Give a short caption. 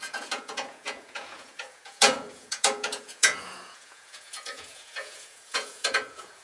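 Scattered clicks, knocks and light metallic clatter of gloved hands and tools working inside a gas furnace cabinet.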